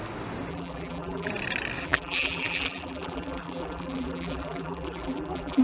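Outdoor background with faint, distant voices and a brief rustling hiss about two seconds in.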